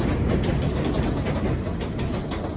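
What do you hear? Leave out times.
New York City subway train running along the elevated steel line.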